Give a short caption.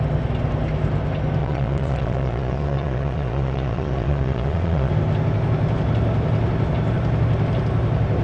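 Kenworth W900L semi truck's diesel engine running steadily at low speed.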